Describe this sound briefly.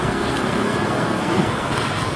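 Steady outdoor background noise with a traffic-like rumble.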